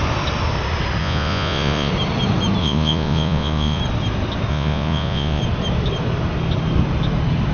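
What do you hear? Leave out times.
Twin-engine widebody airliner on final approach.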